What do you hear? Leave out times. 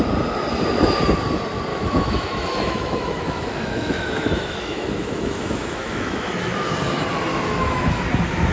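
An R211A New York City Subway train pulling into the station and braking to a stop. The wheels clatter over the rails, and the propulsion whine falls steadily in pitch as the train slows. A steady low hum follows while it stands.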